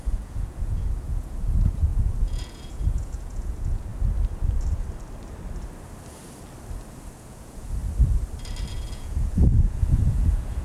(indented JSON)
{
  "title": "Berlin: Vermessungspunkt Friedel- / Pflügerstraße - Klangvermessung Kreuzkölln ::: 08.04.2011 ::: 04:16",
  "date": "2011-04-08 04:16:00",
  "latitude": "52.49",
  "longitude": "13.43",
  "altitude": "40",
  "timezone": "Europe/Berlin"
}